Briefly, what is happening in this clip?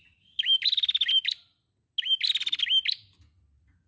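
Female prinia (prenjak) calling over and over.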